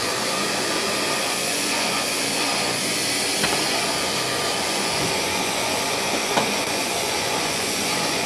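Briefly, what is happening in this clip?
Handheld hair dryer switched on and blowing steadily.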